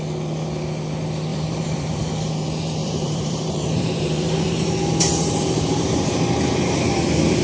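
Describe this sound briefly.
Diesel engine of a heavy Mack cargo truck running steadily as it drives slowly through mud, growing louder as it approaches.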